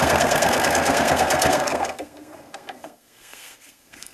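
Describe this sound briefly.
Domestic sewing machine running steadily during free-motion quilting, its needle stitching in a rapid, even stream.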